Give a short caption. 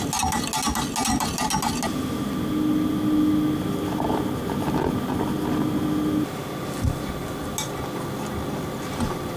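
Wire whisk beating thick cheesecake batter in a glass measuring jug. It comes in bursts of rapid clicking as the wires strike the glass, with softer, wetter strokes in between.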